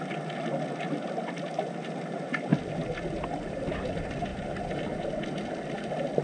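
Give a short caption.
Underwater ambience.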